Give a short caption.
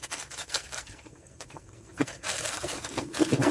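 Domestic tumbler pigeons cooing.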